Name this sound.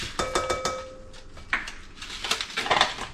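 pouring seeds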